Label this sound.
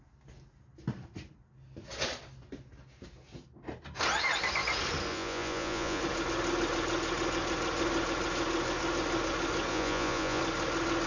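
car engine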